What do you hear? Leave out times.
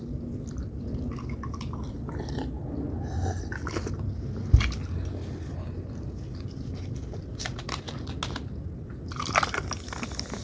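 Chewing and wet mouth clicks of someone eating crinkle-cut French fries dipped in green sauce.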